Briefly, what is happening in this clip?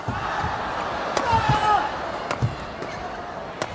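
Badminton rally on an indoor court: sharp cracks of rackets striking the shuttlecock and squeaks of shoes on the court.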